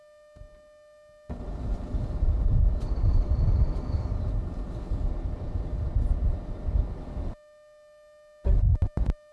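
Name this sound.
wind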